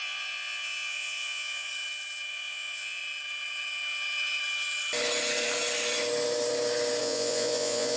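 Bandsaw running and cutting a curve through a wooden board: a steady motor whine with the hiss of the blade in the wood. The sound changes abruptly about five seconds in, when a deeper hum comes back.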